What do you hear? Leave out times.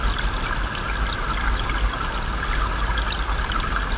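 Flowing stream water heard from a camera submerged in it: a steady rushing with a deep rumble underneath.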